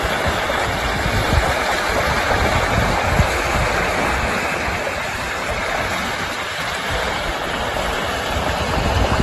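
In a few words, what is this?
river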